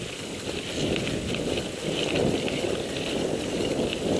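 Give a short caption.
Mountain bike rolling over a dirt trail: tyre rumble and rattling.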